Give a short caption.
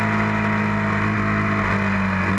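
Suzuki SV650's 645 cc V-twin engine under way at track pace, heard from on board.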